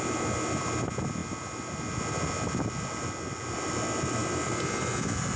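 Outdoor air-conditioner condenser unit running: a steady fan rush over a low hum, with a steady high tone.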